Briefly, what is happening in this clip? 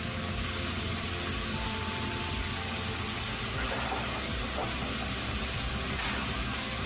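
Food sizzling as it stir-fries in a hot pan, with a steady hiss. Now and then there is a sharp click or scrape of the spatula against the pan.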